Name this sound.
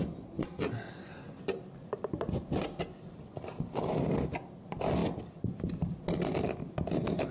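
drywall knife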